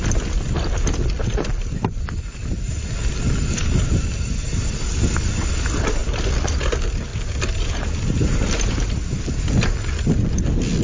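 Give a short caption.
Mountain bike riding fast down a rough dirt forest trail: a steady low rumble of tyres over the ground, with frequent rattles and knocks from the bike, and wind on the microphone.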